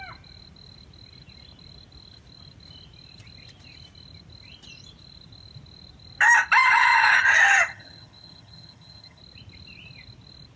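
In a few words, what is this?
rooster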